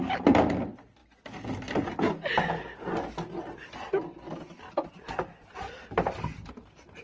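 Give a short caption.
A dog handling a red plastic snow shovel on a snowy wooden deck: irregular thunks and scrapes as the plastic blade knocks and drags on the boards.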